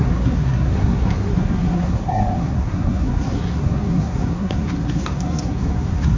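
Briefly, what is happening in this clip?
Steady low outdoor rumble with no clear source.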